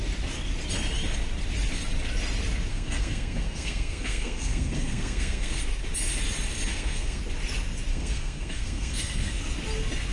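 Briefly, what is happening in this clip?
Container freight wagons rolling past on steel rails: a steady, loud rumble of wheels on track.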